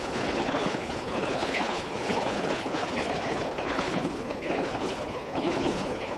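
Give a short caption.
Long electric-hauled container freight train rolling past close by: a loud, steady rumble of wheels on rail with a rapid, continuous clickety-clack of wheels over rail joints.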